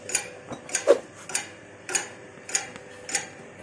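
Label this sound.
dough divider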